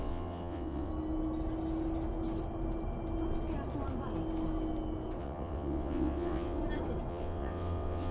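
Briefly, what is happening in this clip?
Cabin ride noise of a moving electric-drive passenger vehicle.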